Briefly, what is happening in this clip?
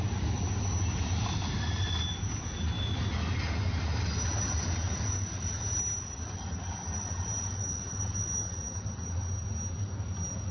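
Double-stack container train rolling past close by on the grade: a steady low rumble of steel wheels on rail with high wheel-flange squeals held at several steady pitches.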